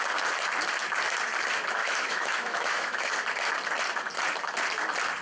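Concert audience applauding, a dense clapping that thins into more scattered claps near the end.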